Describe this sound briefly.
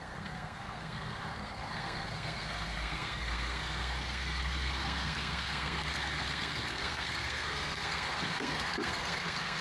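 N-scale (1:160) model of a DB class 403 electric multiple unit running along the layout track.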